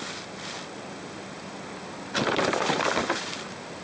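A measuring spoon scooping granulated sugar: a short crunchy, crackling rattle about two and a half seconds in, lasting about a second.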